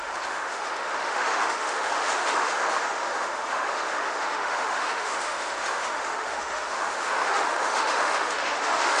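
Heavy rain pouring down in a steady downpour, swelling slightly about two seconds in and again near the end.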